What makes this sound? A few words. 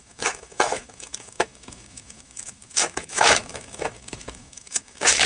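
card pack wrapper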